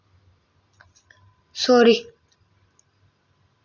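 A few faint clicks from typing on a smartphone's on-screen keyboard, with one short spoken word about two seconds in.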